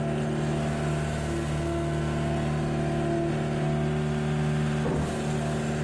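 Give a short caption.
John Deere skid steer's engine running under load as it works.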